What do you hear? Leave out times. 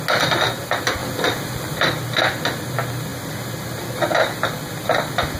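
Soft, irregular clicks and taps as a cat paws a three-armed plastic spinner across a wooden floor, a dozen or so scattered over the stretch, some in quick pairs.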